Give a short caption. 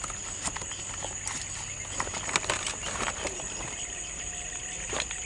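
Steady high-pitched chirring of an insect chorus.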